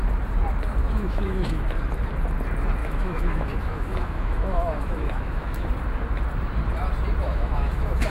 Lujiazui, Pudong New Area - Walking on the bridge
Below the vehicles on the road, Most travelers to and from the crowd, Binaural recording, Zoom H6+ Soundman OKM II
Pudong, Shanghai, China